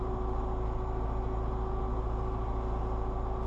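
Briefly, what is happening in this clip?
MTZ-82 tractor's four-cylinder diesel engine running steadily under load, pulling a disc harrow, heard from inside the cab.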